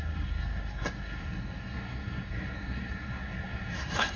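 A slow-pitch softball bat strikes the ball with one sharp crack about four seconds in, and a man's shout follows at once, falling in pitch. A steady low hum lies underneath.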